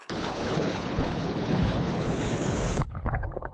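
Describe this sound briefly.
Water in an Asian elephant's pool.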